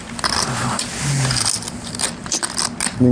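Poker chips clicking against each other in a run of sharp, irregular clicks, as they are handled at the table.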